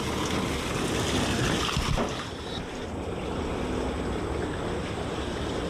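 Water from a garden hose running into a partly filled galvanized steel stock tank pool: a steady splashing gush as the tank fills. It starts abruptly just after the start.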